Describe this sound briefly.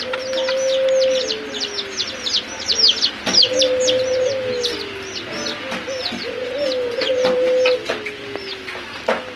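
A group of domestic chicks peeping constantly in rapid, high, falling chirps.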